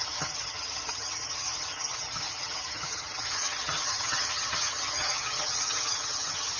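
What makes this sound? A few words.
frying meat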